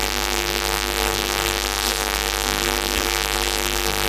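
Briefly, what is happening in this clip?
Steady electrical hum: a constant buzz made of several fixed tones over a faint hiss.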